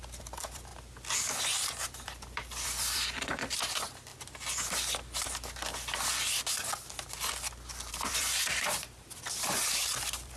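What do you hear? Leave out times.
Pages of a handmade junk journal turned one after another by hand.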